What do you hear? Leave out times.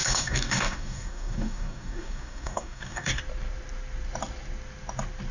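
Computer keyboard typing: scattered, irregular key clicks, with a few louder keystrokes, as code is copied, pasted and edited.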